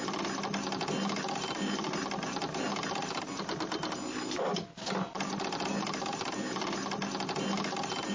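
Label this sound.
mechanism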